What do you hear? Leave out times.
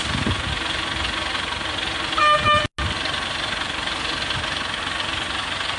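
Mobile crane's engine running with a steady low rumble while a tree's root ball hangs from its hook.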